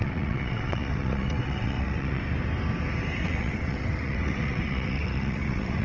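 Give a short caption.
Cessna 208B Caravan's turboprop engine running as the plane taxis.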